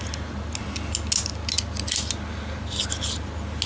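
Small sharp metallic clicks and snaps from a disassembled out-the-front knife's blade and spring-driven slider mechanism being worked by hand, a handful of irregular clicks with a brief rubbing sound near the end.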